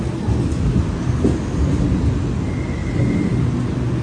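Sydney Trains double-deck electric suburban train running close by at the platform, a steady low rumble of wheels and traction equipment, with a faint brief high whine about three seconds in.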